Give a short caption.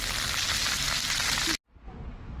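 Jets of a ground-level fountain splashing onto paving stones: a steady hiss full of fine spatter.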